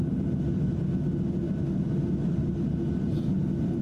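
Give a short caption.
Cabin noise inside a Boeing 737-800 while it taxis: its CFM56-7B jet engines run steadily at taxi power with a low hum and a faint high whine.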